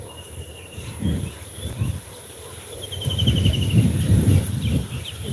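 Insects chirring: a high, steady thin drone with a rapid pulsing trill a little after two and a half seconds in. Irregular low rumbling comes and goes underneath.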